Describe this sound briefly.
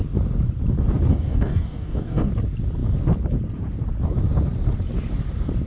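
Wind buffeting the camera microphone: a loud, steady, gusting rumble.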